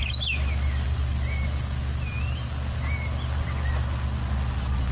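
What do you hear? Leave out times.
Several wild birds calling and singing: short chirps, chattering trills and a few quick descending whistles.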